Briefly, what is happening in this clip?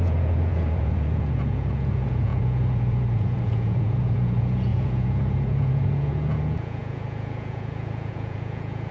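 Turbocharged 2002 Hyundai Tiburon 2.0-litre four-cylinder running at a standstill. Its engine trouble is a spark plug wire that keeps coming off its plug.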